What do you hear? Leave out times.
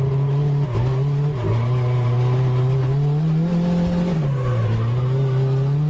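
Turbocharged VW AP four-cylinder engine of a Chevette drift car, heard from inside the cabin, revved hard with its pitch climbing and falling again and again as the throttle is worked.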